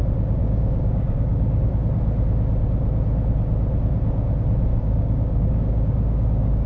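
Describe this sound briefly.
Scania P410 truck's diesel engine running steadily while driving, with road noise. Its low hum shifts in pitch and strength a few times.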